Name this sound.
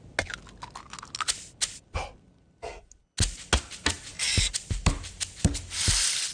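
knocking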